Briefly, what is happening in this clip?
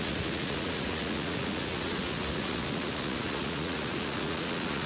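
Steady surf: waves breaking on a sandy beach, a constant rushing noise with no distinct events.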